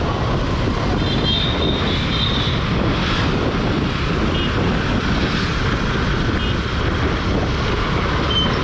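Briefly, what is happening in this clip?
Steady road noise from riding a TVS Jupiter scooter: air rushing over the microphone, with the scooter's engine and tyres running underneath and traffic around, holding an even level throughout.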